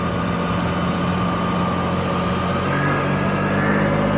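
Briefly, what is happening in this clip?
Touring motorcycle engine running at low speed, heard from the saddle with steady road and wind noise.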